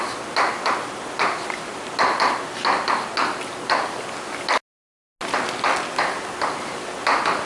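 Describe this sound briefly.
Chalk tapping on a chalkboard as an equation is written.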